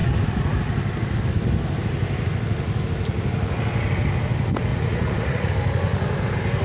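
A vehicle engine idling steadily with a low rumble. There is a single sharp click about four and a half seconds in.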